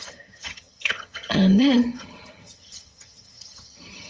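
A short vocal sound, like a hum with a rising then falling pitch, about one and a half seconds in, with a few faint clicks of handling around it.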